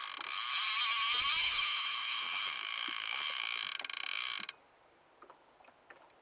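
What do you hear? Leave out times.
Fly reel's ratchet-and-pawl click drag buzzing as a hooked Atlantic salmon runs and pulls line off the reel. It comes in long runs.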